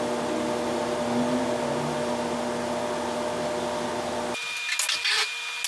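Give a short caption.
A steady hum with several steady tones.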